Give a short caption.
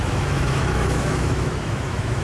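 Steady street traffic noise: a continuous low rumble of passing road vehicles.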